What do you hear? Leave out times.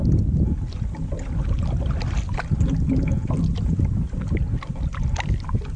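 Paddling a canoe on open water, with steady wind rumbling on the microphone and scattered small knocks and splashes from the paddle strokes.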